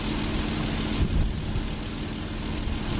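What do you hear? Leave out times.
Vehicle engine idling steadily.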